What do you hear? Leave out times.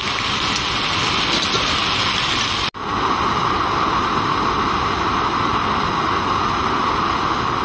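Bratwurst sausages and onions cooking in beer in a pan over a gas camping stove: a steady sizzling and bubbling over the hiss of the burner, changing abruptly a few times.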